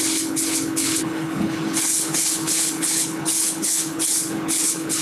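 Aerosol spray paint can spraying bright pink paint in short hisses, about two or three a second, with a longer hiss about two seconds in. A steady low hum runs underneath.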